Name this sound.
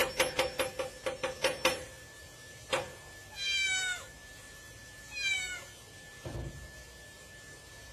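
cat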